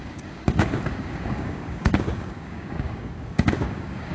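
Aerial fireworks shells bursting: about five sharp bangs spaced a second or so apart, two of them in quick succession near the end.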